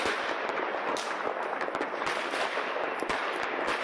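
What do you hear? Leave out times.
Fireworks and firecrackers going off all across a town at once: a dense, unbroken crackling with many sharper bangs.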